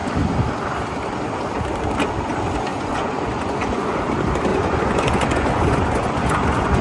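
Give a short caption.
A 1/8-scale ridable live steam train running along its track: a steady rumble and clatter of the wheels on the rails, with scattered light clicks.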